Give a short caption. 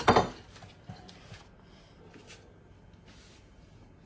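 Hard plastic clunks and knocks as a Ninja blender pitcher and its lid are handled on a stone countertop: a few separate knocks.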